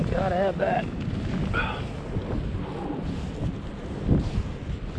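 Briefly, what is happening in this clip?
Wind buffeting the microphone, with scattered knocks from handling fishing tackle at a truck tailgate.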